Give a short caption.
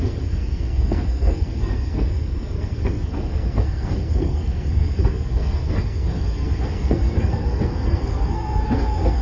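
R46 subway train pulling slowly into the platform.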